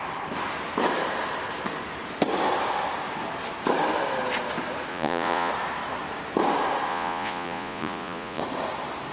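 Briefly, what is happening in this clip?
Tennis rally.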